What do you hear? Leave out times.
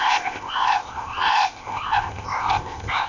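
Chickens in a feeding flock.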